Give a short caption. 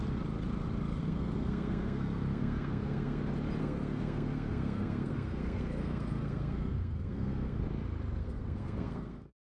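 Motorcycle engine running while riding, with road and wind noise; its engine note shifts a few times.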